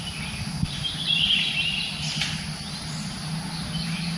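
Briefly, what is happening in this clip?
Scattered short bird calls over a low, steady outdoor rumble.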